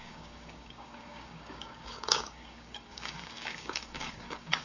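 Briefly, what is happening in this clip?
Parchment-paper sandwich wrapper crinkling and rustling as a wrapped sandwich half is picked up and handled.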